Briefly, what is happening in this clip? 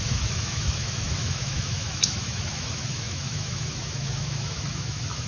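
Steady background noise, a low rumble with hiss above it.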